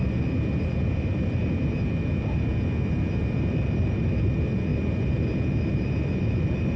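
Steady cabin noise inside an Air India Boeing 787 Dreamliner in flight on descent: an even rumble of engines and airflow, with a faint steady high whine above it.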